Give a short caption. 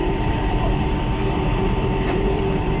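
Steady running noise heard inside the cabin of a CR400AF-Z Fuxing high-speed train: a deep rumble and hiss with two steady hums under it. A few short clicks come through.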